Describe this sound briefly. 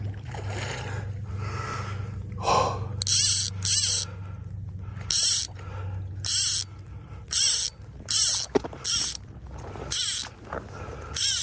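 Fly reel's ratcheting drag sounding while a large trout is played on the line.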